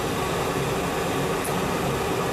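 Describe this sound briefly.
DEFORT DEK-317-F glass electric kettle heating water, a steady hiss before it reaches the boil.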